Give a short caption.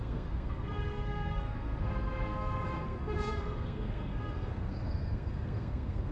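Street traffic: car engines running and passing in a steady rumble.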